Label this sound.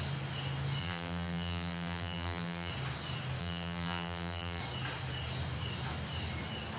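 insects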